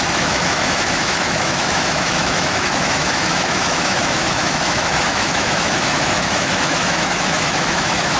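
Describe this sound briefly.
Small rocky forest stream running steadily, water splashing down short cascades between boulders.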